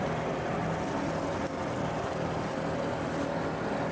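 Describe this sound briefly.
Tractor engine running steadily, driving a circular sawmill through its PTO and drive belts; a constant mechanical hum with the saw turning without cutting.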